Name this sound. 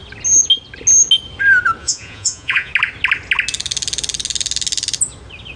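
birds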